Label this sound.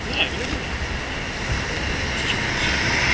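car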